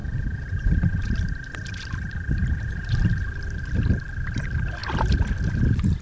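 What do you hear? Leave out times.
Wooden canoe paddle strokes splashing in lake water, over a steady low rumble.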